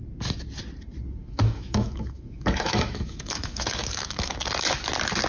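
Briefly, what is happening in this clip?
Trading card pack wrappers being torn open and crinkled while cards are handled.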